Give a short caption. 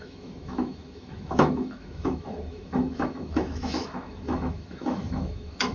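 Wooden spatula stirring a wet mix of greens and lentils in a metal cooking pot.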